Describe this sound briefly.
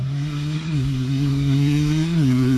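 A 250 cc dirt bike accelerating toward the listener, getting steadily louder.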